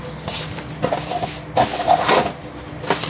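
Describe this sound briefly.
Irregular clicks, crinkles and rustles of gloved hands handling raw meat and sliced onion and laying them into a disposable aluminium foil tray, over a faint steady hum.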